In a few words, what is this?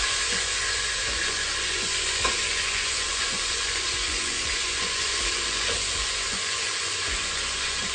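frying chicken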